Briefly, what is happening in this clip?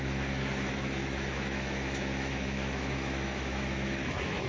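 A steady engine drone.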